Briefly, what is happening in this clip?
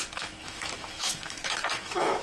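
Chopsticks clicking and tapping against bowls and takeout containers as several people eat at a table.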